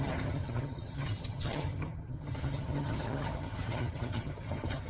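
Rustling and handling of a wrapped ream of A4 paper being pushed into a fabric backpack, with a few sharp knocks, the clearest about one and a half seconds in.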